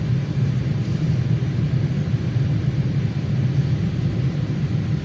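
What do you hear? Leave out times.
Steady low rumble of an airliner cabin in flight: engine and airflow noise, even throughout.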